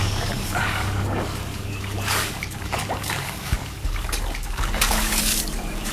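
Shallow stream water splashing and trickling as someone wades in it, with brief splashes about two seconds in and again around four and a half to five and a half seconds in, over a steady low rumble.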